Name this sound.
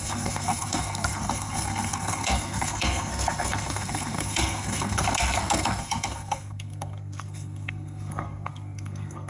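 whisk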